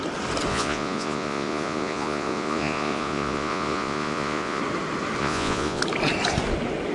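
Steady rush of a small freestone mountain creek running over rocks. About six seconds in, brief light splashing as a hand dips into the water to release a small brown trout.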